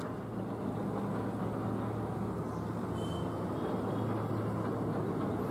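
ATR 72-600 twin-turboprop airliner in flight overhead: a steady low drone from its propellers and engines over a rushing haze.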